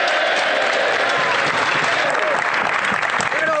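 Applause from a roomful of Members of Parliament in the Commons chamber: many people clapping steadily, with scattered voices calling out through it.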